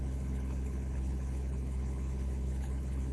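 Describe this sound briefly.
Engine of a digging machine running at a steady idle: a loud, even low drone that does not change.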